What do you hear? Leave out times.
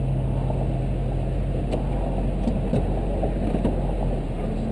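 2013 Jeep Wrangler JK's 3.6-litre V6 running steadily, heard from outside the open driver's side.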